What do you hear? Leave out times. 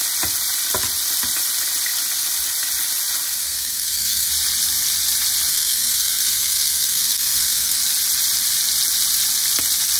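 Raw shrimp hitting hot olive oil in a frying pan: a loud sizzle starts at once and runs steadily as they fry, with occasional knocks of a metal spoon stirring them.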